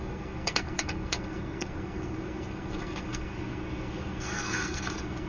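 Wooden tabletop board being handled and shifted on a steel stand frame: a few light knocks and taps, then a short scrape with a brief squeak about four and a half seconds in, over a steady low shop hum.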